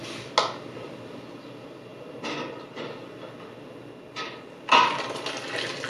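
Kitchen utensils and jars being handled: a few short knocks and clinks, the loudest about five seconds in, over a low steady hiss.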